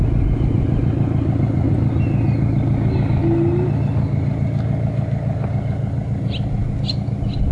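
A faint, steady low engine hum, with a few short bird chirps about six and a half seconds in.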